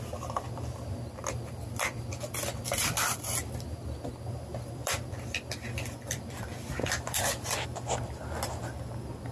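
Plastic toy packaging and small plastic toy pieces handled on a tabletop: scattered rustles and clicks, with a sharp click a little past four and a half seconds in as the loudest sound.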